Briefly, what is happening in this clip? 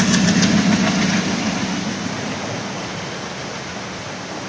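A diesel locomotive passes hauling passenger coaches.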